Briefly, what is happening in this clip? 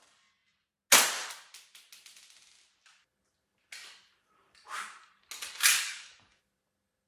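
BB gun firing repeatedly.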